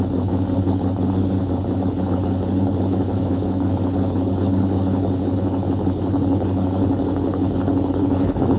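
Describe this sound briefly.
Supercharged 4.6-litre DOHC V8 of a 2004 SVT Cobra with Stage 3 cams, longtube headers, off-road H-pipe and Borla Stinger cat-back exhaust, idling loud just after a cold start.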